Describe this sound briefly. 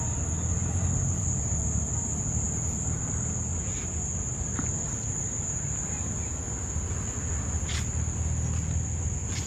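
Crickets chirring in a steady, high-pitched, unbroken chorus over a low background rumble.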